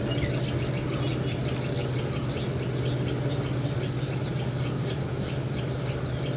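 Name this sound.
birds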